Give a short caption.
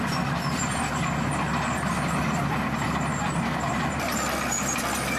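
Komatsu D41PX crawler bulldozer's diesel engine running steadily under load as it pushes a pile of red gravel, with the continuous clatter of its steel tracks.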